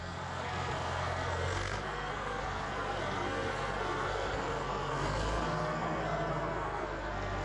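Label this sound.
tractor engine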